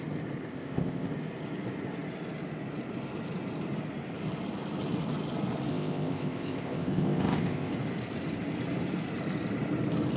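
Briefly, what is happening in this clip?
Steady rumble of a moving car heard from inside the cabin: engine and tyres on the road at cruising speed.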